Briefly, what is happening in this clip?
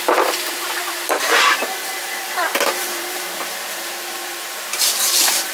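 A few knocks and clicks as the angle grinder and its wooden sled jig are handled.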